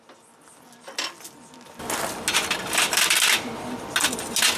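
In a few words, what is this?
welder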